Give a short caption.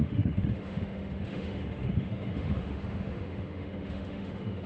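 A fishing boat's engine running steadily, with wind gusting against the microphone.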